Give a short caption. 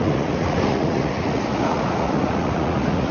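Ocean surf.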